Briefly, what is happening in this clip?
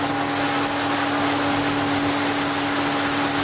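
Tow boat's engine running steadily at towing speed, a constant hum with a clear steady tone, over a rush of wind and water.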